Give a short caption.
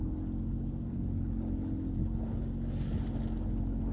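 Fishing boat's engine running with a steady low hum, with a few scattered knocks and clicks and some wind on the microphone.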